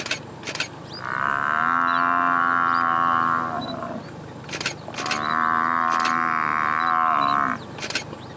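African buffalo bellowing in distress while under attack by lions: two long bellows of about two and a half seconds each, with a pause between. A few sharp clicks come before, between and after the calls.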